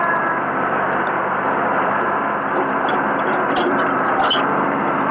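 A heavy vehicle engine running steadily, with two sharp knocks a little past the middle, the second doubled.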